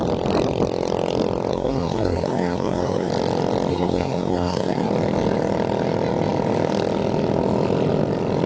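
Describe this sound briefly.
Small racing boat engines running at high revs.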